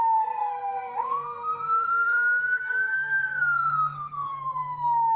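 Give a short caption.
Fire-department vehicle sirens wailing in slow rising and falling sweeps, at times two overlapping.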